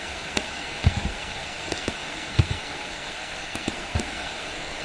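Scattered clicks of a computer mouse and keyboard, about ten in all, a few with a dull low thud, over a faint steady hiss.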